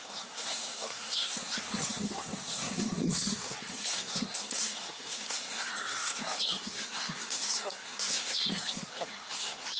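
Garden ambience: small birds chirping in short, scattered calls. Around three seconds in there is a louder, lower sound.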